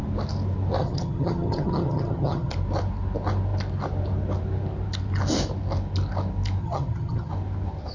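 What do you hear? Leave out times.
Close-miked eating sounds of chewing and biting raw beef tripe and crisp fresh lettuce: wet mouth clicks and crunches at an uneven pace over a steady low hum.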